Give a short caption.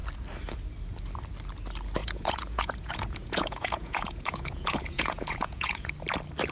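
Mudhol hound lapping thin ragi malt porridge from a steel bowl.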